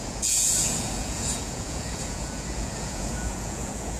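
Steady low rumble of city traffic, with a sudden sharp hiss of air about half a second in that fades within half a second: a heavy vehicle's air brake releasing. A fainter hiss follows about a second later.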